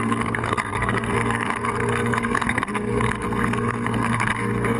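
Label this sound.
outboard motor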